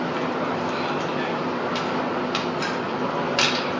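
A few light metallic clicks from M1 Garand rifle parts being handled as the rifle is field stripped and the gas cylinder and forearm are worked off the barrel. The clicks fall in the second half, over a steady room hum.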